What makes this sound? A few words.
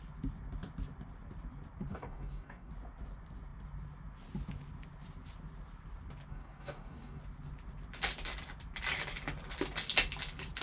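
card pack wrapper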